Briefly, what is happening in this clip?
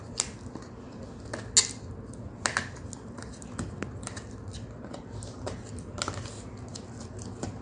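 Shetland sheepdog gnawing a cow horn: irregular sharp clicks and scrapes of teeth on hard horn.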